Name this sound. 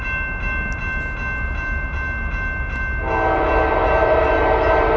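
train horn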